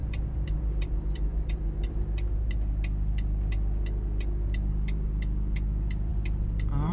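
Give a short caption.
Truck diesel engine running steadily, heard from inside the cab.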